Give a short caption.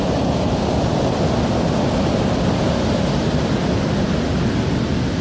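Heavy winter storm surf breaking in several lines of whitewater and washing up the beach: a steady, unbroken low rush of waves.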